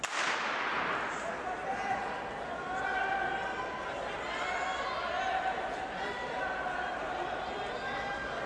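A starting gun fires once about half a second in, its crack echoing through the indoor track arena, signalling the start of the race. Spectators then shout and cheer the runners on.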